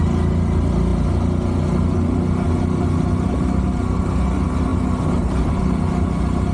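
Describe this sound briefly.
Small motorcycle engine running steadily under way, with wind rushing over the microphone.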